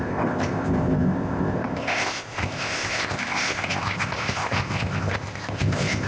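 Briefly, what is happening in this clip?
Industrial crusher machine grinding and breaking up hard material, with a steady low machine hum under frequent sharp cracks and snaps.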